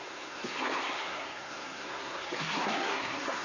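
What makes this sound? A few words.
ocean waves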